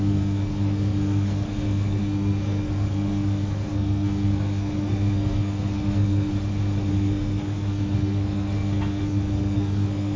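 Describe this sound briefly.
Steady low hum of a running machine or appliance.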